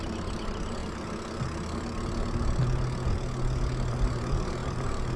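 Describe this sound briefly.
Riding noise on an electric bike: wind rumbling on the microphone and tyres on a concrete path, with a faint steady whine from the electric motor.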